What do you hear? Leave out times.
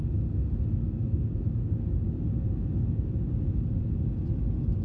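Jet airliner's turbofan engines heard from inside the cabin beside the wing.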